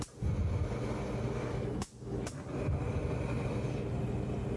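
Three sharp clicks over a steady hum: one near the start and two close together about two seconds in.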